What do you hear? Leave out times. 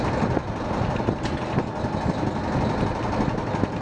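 Fishing boat's engine running steadily with a constant hum, with occasional knocks and clatter while the net is hauled aboard.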